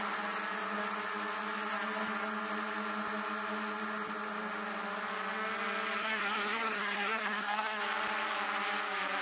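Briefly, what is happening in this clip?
A DJI F550 hexacopter's six electric motors and propellers in flight, giving a loud, steady buzzing hum with small wavers in pitch.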